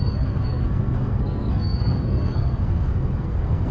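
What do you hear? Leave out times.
Steady street traffic noise with a low rumble, as motorbikes and cars pass a roadside market.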